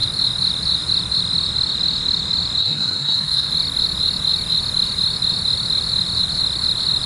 水上巷, 南投桃米里, Taiwan - early morning
early morning, Next to the river, Insects sounds, Chicken sounds
Nantou County, Puli Township, 水上巷